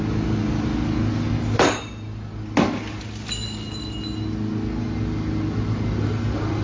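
Two sharp cracks about a second apart over a steady low hum, with a short high ringing tone soon after the second crack.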